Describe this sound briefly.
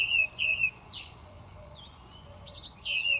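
A bird calling over and over.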